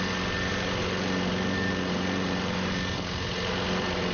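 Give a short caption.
Craftsman mower's 6.5 hp Briggs & Stratton Quantum single-cylinder engine running steadily after a carburetor clean.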